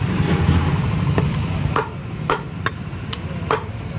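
Butcher's cleaver chopping mutton: sharp, irregular strikes, with about four loud blows in the second half and lighter knocks between them. A low rumble fades out about two seconds in.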